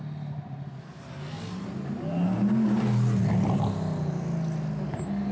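Gumpert Apollo S's 4.2-litre twin-turbo V8 accelerating past at close range. The engine note rises and swells to its loudest about halfway through, then drops back a little and holds steady.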